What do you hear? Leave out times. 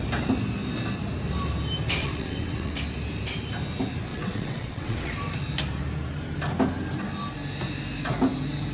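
Steady electric-motor hum from a sheet-metal rolling machine, with scattered sharp metallic clicks and taps as the rim of a stainless steel stove body is turned against its rollers.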